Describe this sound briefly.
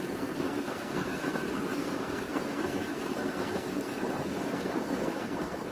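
Motorboat engine running steadily at speed, with water rushing past the hull and churning in the wake.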